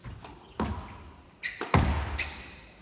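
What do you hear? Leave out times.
Squash rally.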